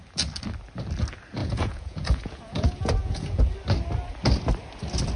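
Footsteps of several people walking across a footbridge: irregular thuds, about three a second.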